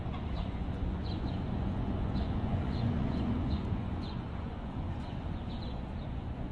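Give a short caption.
Small birds chirping in short, irregular high calls over a steady low background of distant traffic.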